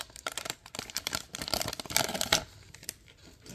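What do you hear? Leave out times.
Plastic wrapper of a torn-open football trading card pack crinkling and tearing as the cards are pulled out.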